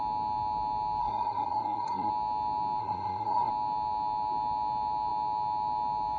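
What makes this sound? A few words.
EAS alert tone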